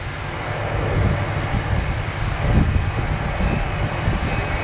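Distant steady rumble of a submarine-launched Kalibr cruise missile's solid-fuel booster as the missile climbs away after launch, rough and low, with wind buffeting the microphone.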